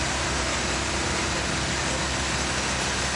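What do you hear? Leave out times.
Loud, steady engine noise over a constant hiss.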